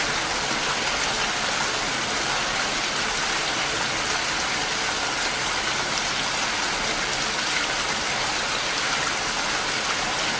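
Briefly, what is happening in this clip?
Steady rain falling: an even, unbroken hiss of many drops.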